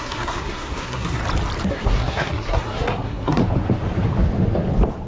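Water sloshing and splashing against the side of a boat, with wind buffeting the microphone and a few sharp splashes or knocks, the loudest about four and a half seconds in.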